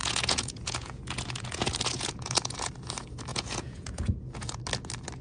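Thin clear plastic card sleeves and bags crinkling and rustling with many irregular little crackles as trading cards in them are handled and shuffled.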